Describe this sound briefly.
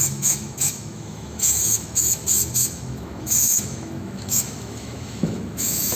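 Graffiti letters being laid down in quick strokes.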